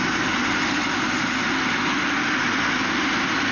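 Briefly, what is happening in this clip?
Model gas turbine of a large scale RC Bo 105 helicopter running with its rotor turning.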